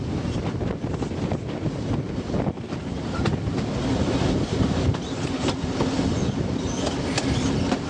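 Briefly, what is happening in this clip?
InterCity 125 (HST) train running at speed, heard from an open window of a Mark 3 coach: a steady rumble of wheels on rail with irregular clicks, a low steady hum, and wind rush.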